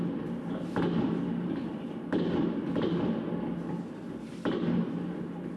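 New Year's fireworks going off outside, heard through a closed window: about five bangs about a second apart, each followed by a crackling rumble that dies away.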